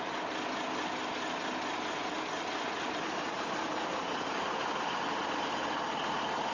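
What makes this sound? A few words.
truck engine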